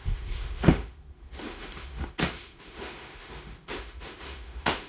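Nylon ripstop shell of a down sleeping bag rustling as the bag is flipped over and laid out flat, with several brief swishes, the loudest with a dull thump about a second in.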